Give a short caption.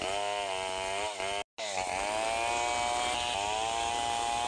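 Stihl 070 two-stroke chainsaw with a long bar ripping a log lengthwise into beams.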